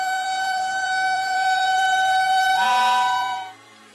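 Locomotive horn of an arriving train, sounding one long, loud blast. A second, higher note joins it near the end before the horn cuts off suddenly.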